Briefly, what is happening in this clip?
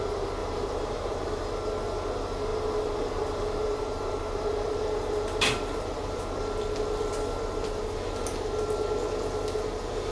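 Steady low electrical hum.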